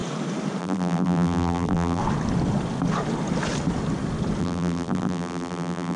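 Small boat's outboard motor running steadily as the boat moves along, with water slapping against the hull in a few irregular knocks.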